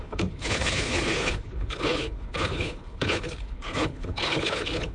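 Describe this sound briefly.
Thick freezer frost being scraped off the inside of a freezer compartment with a small hand tool.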